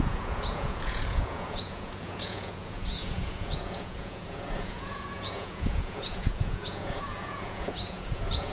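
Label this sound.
bird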